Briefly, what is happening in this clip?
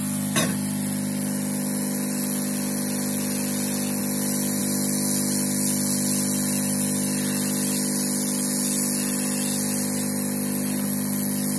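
Hot-air rework station blowing steadily, a constant airy hiss over the hum of its blower motor, while a component is being heated off the motherboard.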